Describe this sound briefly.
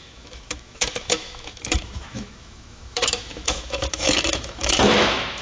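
Small metal hardware clicking and clinking as nuts, washers and a stainless steel bracket are handled and snugged up on a license plate frame.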